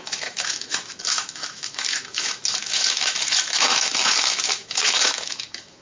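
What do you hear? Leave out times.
A Match Attax booster pack's foil wrapper being torn open and crinkled by hand, in several spells of rustling with short pauses between them.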